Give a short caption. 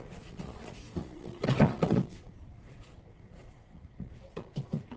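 Rubber hood weatherstrip being pressed back onto the edge of a car's plastic cowl panel by a gloved hand: scattered soft clicks and knocks.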